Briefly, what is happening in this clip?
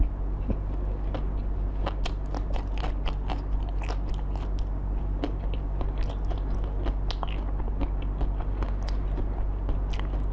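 Close-up eating: biting into a frozen, coated banana and chewing it, with many small crisp crackles and crunches.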